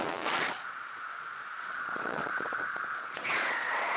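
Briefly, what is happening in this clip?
Wind buffeting a skydiver's camera microphone.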